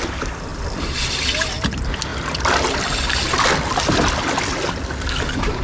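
Water splashing and lapping against the hull of a small fishing boat, with a few light knocks; the sharpest knock comes about three and a half seconds in.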